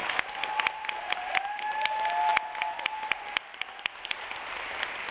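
Concert audience applauding, the clapping thinning out a little past halfway.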